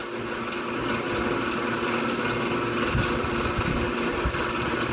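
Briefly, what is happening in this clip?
A machine running steadily with an even hum. A few brief low thumps.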